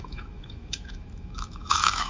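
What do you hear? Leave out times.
Close-miked chewing of a crispy spring roll: many small crackles and wet mouth clicks as the wrapper is crunched, with a few louder crunches scattered through.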